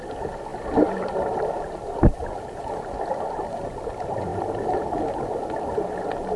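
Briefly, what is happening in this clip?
Muffled underwater bubbling and gurgling from snuba divers' exhaled air, a steady wash broken by a few sharp clicks.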